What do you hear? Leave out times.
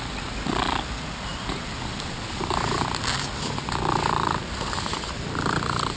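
British Shorthair cat purring steadily close to the microphone while being petted.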